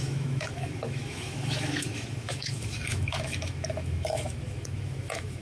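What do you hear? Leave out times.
Small splashes and drips of water as a baby monkey paddles in a shallow plastic basin, heard as scattered light clicks and trickles.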